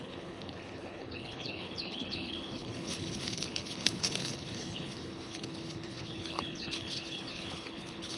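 A songbird sings two runs of quick, high chirped notes, one early and one late. Under them are a few sharp clicks and rustling as dry straw mulch is pushed aside and asparagus spears are cut at the base with a small knife. A faint steady hum runs underneath.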